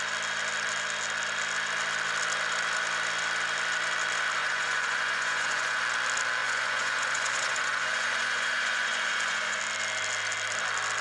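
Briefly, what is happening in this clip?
Honda CBR125R's single-cylinder four-stroke engine pulling steadily while riding.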